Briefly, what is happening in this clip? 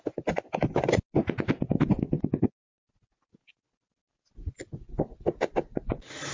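Kinetic sand crackling and crunching as it is pressed and crushed, in two runs of rapid crackles with a pause between them.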